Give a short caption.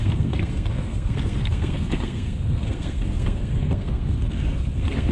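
Mountain bike riding down a dirt singletrack heard from a GoPro on the rider: a constant low rumble of wind and tyres, with steady rattling and knocking from the bike over roots and rocks.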